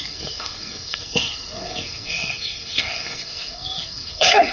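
A person coughing once, short and sharp, near the end, over faint chirping of birds.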